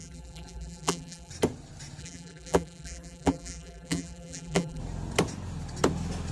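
Heavy cleaver chopping raw chicken on a wooden log chopping block: about nine sharp chops, roughly one every two-thirds of a second. A low hum grows louder in the second half.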